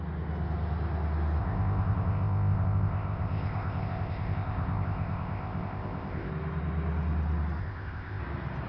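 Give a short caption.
Norfolk Southern diesel-electric yard locomotive working with a slug.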